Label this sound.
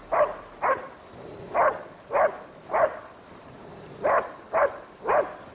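dog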